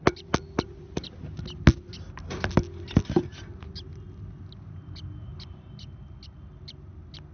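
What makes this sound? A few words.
budgerigar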